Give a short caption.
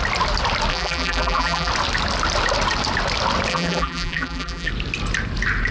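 Water trickling and dripping, faint and steady.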